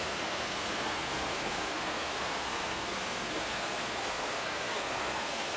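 A torrent of water cascading down right beside the tram: a steady, loud rush of falling and splashing water.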